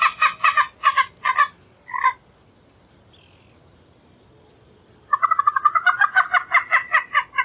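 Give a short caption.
Gallinule (frango d'água) calling.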